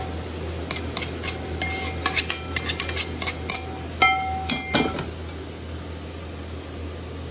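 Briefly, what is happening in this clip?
Fried rice sizzling in a wok while a metal ladle stirs and scrapes it, with sharp scrapes and clinks of metal on metal.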